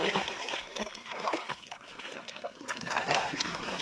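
Water splashing and sloshing close by, in many small irregular splashes.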